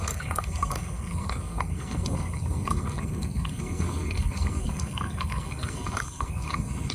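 Puppies crunching dry kibble from a metal bowl, with many small irregular crunches and clicks, over a steady low rumble.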